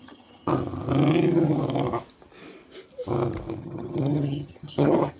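Dog growling as it tugs at a trouser leg in play: three growls, the first and longest starting about half a second in, the last short and loud near the end.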